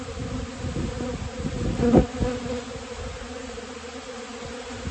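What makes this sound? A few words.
honeybees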